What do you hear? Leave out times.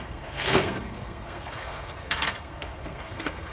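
Metal tongs clicking and a large steel cover plate being handled over a griddle.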